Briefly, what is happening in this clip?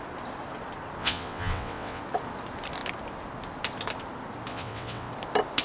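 Oak wood fire crackling: sharp, irregular pops and snaps over a steady low hiss.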